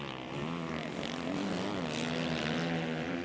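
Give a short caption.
Several motocross bike engines running together, their pitch rising and falling as the bikes are revved and ridden away one at a time.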